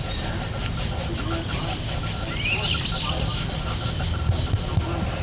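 An insect calling in grass with a fast, even rasping pulse, about seven pulses a second. A bird's short rising chirp comes about two and a half seconds in, and three thumps come close together near the end.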